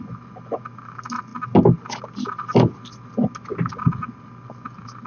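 Irregular small knocks and clicks of hands handling small hobby items, the two loudest about two and three seconds in, over a steady faint hum.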